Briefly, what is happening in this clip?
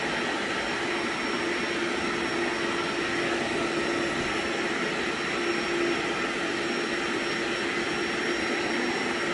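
Hoover ONEPWR Spotless Go cordless spot cleaner's suction motor running steadily while extracting a stain from fabric.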